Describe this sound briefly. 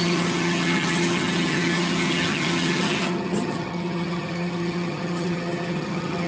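Corley circle sawmill running at steady speed, its engine hum constant, with two long stretches of harsher, higher noise as the blade cuts through a pine log. A couple of single sharp clicks stand out.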